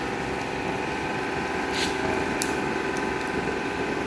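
Oxy-acetylene welding torch flame hissing steadily as it melts the joint and the filler rod into a liquid weld pool, with a couple of short sharp pops a little past halfway.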